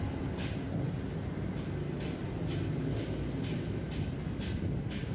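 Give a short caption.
Spoons and forks clinking and scraping on plates in many small irregular clicks, over a steady low rumble of background noise.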